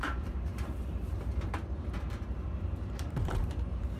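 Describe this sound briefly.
Scattered light clicks and knocks of galvanized sheet metal being handled and folded with a hand cheek bender at the brake.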